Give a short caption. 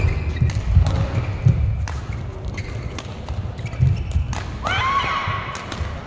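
A badminton rally.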